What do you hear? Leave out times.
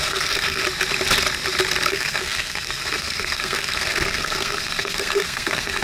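Fire hose water spraying in a loud, steady rush, with spray splashing close around, over a steady mechanical drone typical of the fire engine's pump running.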